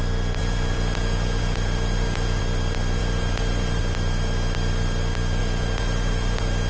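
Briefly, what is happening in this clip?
Steady low hum in the Cessna 172N's cockpit audio as it rolls out along the runway at low power.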